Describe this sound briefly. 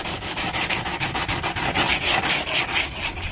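Hand sanding of green filler and gel coat on a fiberglass rudder-bottom fairing: quick back-and-forth scraping strokes of abrasive on the glass.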